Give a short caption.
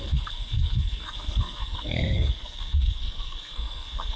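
Feral hogs in a pen trap, giving several short grunts among low thumps and shuffling as they move about, over a steady high-pitched hiss.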